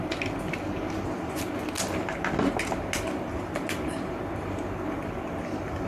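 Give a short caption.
Cats crunching dry kibble: irregular crisp crunches and clicks, several at a time.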